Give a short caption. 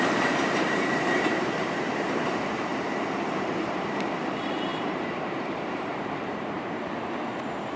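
Bombardier R62A subway train pulling out of the station and running past on elevated track: wheels clattering over the rail joints, with high-pitched wheel squeals.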